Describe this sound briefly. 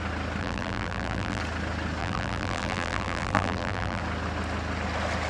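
River water flowing, over a steady low hum.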